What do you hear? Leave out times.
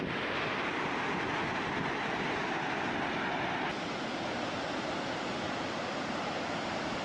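Waterfall plunging into a rocky gorge: a steady, even rush of falling water.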